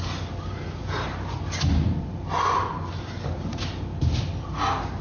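Dull thuds of bare feet and hands landing on a gym floor mat during burpees, the loudest about one and a half seconds in.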